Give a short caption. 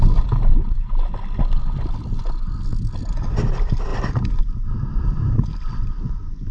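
Handling noise while playing a fish from a kayak.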